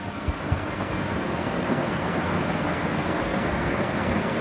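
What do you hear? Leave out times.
Steady rush of flowing water in a mountain headwater stream, an even hiss at a constant level.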